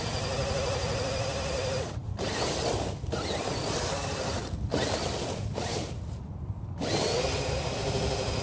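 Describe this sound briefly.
Electric motor and gearbox of a radio-controlled truck whining as it drives through dry leaves, the pitch wavering with the throttle.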